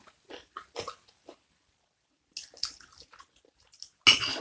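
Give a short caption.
Biting and chewing a raw cucumber slice up close.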